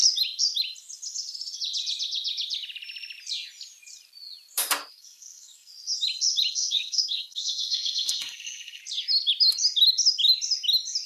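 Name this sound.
bird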